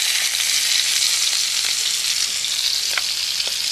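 Minced-beef kofta patties sizzling steadily as they fry in a pan, with a couple of light utensil clicks near the end.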